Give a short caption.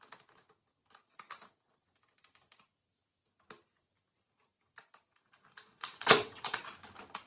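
Screwdriver working screws in the plastic chassis of a disassembled Roborock robot vacuum.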